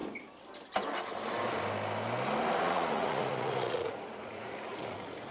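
A car door slams shut, then the car's engine starts and it pulls away, the engine pitch rising and then falling as it goes.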